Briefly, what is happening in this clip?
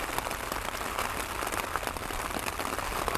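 Heavy rain pouring down in a dense, steady hiss.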